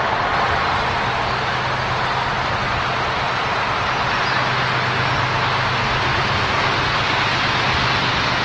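Pair of DXC-class diesel-electric locomotives with GE V12 engines working a train of hopper wagons toward the listener, a steady low engine drone under the even noise of the moving train.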